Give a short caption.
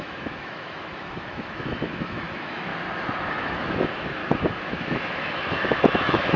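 Boeing 767-200ER's twin turbofan jet engines on landing approach, passing low overhead.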